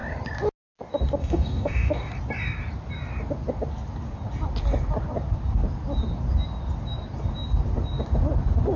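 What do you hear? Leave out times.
Chickens clucking softly in short low calls.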